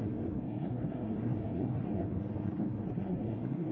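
Steady low rumble of an airliner cabin on approach to land: engine and airflow noise heard from inside the cabin, with no breaks or changes.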